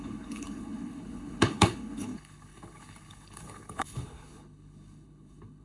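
Pieces of a milk chocolate bar clicking into a small glass cup as they are broken in, with two sharp clinks about one and a half seconds in. Then a fainter hiss of hot water poured from an electric kettle into a plastic bowl, with a few light knocks as the glass cup is set into the bowl for a water bath.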